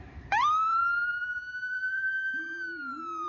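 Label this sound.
siren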